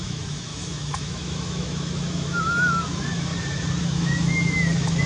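A steady low motor-like hum that grows louder. From about halfway, a high, wavering whistle-like call runs over it.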